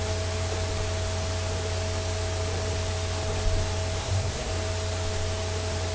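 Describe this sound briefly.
Steady hiss with a low electrical hum and two faint steady tones: the background noise of a voice-recording microphone setup, with no other sound.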